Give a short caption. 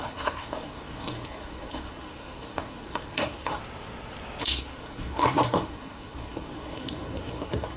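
Hands handling and pulling apart the metal and plastic parts of an impact driver (motor, switch, wiring, gear parts) on a wooden table: scattered light clicks, rattles and small knocks.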